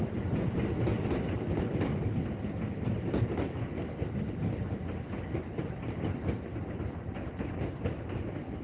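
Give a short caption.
A train running along the tracks, its wheels clacking over rail joints.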